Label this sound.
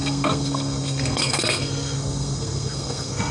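brake parts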